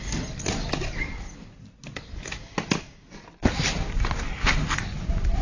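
Small clicks and rustles of hands handling and twisting together thin electrical wires, with a low rumble in the second half.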